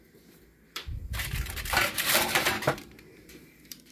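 Parchment-lined metal baking sheet being pulled out of the oven: a knock about a second in, then about two seconds of scraping and rustling.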